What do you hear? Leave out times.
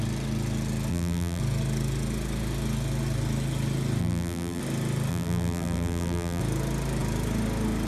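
Walk-behind gas lawn mower's small engine running steadily while being pushed through grass.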